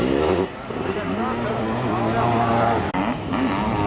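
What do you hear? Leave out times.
Sidecar motocross outfits' engines revving hard as they race over a dirt track, several engines at once, their pitch rising and falling with the throttle.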